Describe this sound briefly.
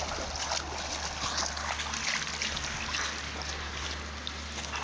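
A large dog splashing as it wades out of shallow water.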